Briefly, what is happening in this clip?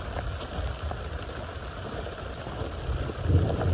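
Steady hiss of rain falling.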